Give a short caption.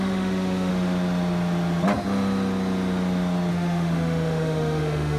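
BMW K1600B's inline-six engine running in sixth gear through Fullsac Performance prototype mufflers, its pitch falling slowly as the revs drop.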